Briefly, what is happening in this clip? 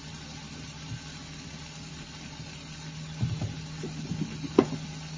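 Food sizzling softly in a skillet under a steady low hum, with a few scattered knocks.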